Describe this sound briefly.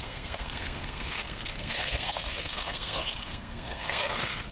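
Water sloshing and splashing in uneven bursts as murrel fish are cleaned in water.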